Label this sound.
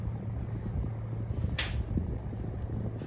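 ceiling fan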